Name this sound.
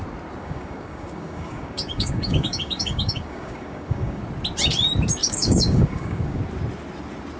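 goldfinch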